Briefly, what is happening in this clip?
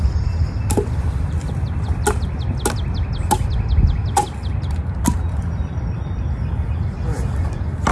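Hatchet chopping small branches off cherry logs.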